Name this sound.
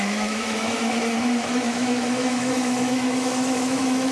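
blender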